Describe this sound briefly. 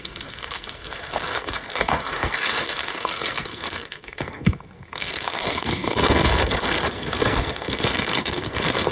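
Loose clear plastic wrapping on a boxed phone case crinkling as hands grip and turn the package, in stretches broken by short pauses.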